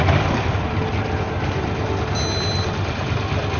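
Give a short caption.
Low, steady rumble of motorcycle engines idling over a general crowd hubbub.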